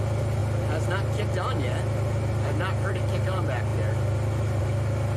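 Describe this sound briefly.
Pontiac Fiero engine idling steadily with the air conditioning on full and the compressor engaged, while the low-charged system takes on R134a refrigerant.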